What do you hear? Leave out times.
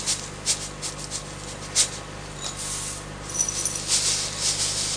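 Dry rolled oats sliding and pattering out of a plastic container into a glass bowl, in uneven rustling spurts with small clicks, over a steady low electrical hum.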